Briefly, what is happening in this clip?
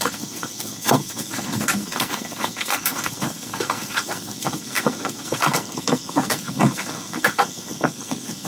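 Clothes rustling as they are picked up, shaken out and folded by hand, with irregular soft taps and knocks.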